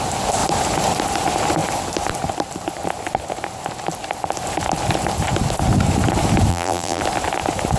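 Heavy rain falling steadily, an even hiss broken by irregular sharp taps of drops striking close by.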